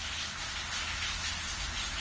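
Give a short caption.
Steady thunderstorm rain, with many close drops splashing through it and a low steady rumble underneath.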